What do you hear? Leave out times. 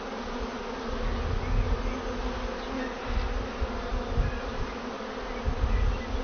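A honeybee swarm buzzing in a steady, many-toned drone as the bees settle into a wooden bait hive. Occasional low rumbles come and go.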